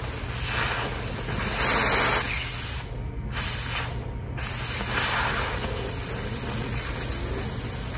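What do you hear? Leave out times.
Oxy-acetylene cutting torch hissing as its cutting-oxygen jet burns through steel plate.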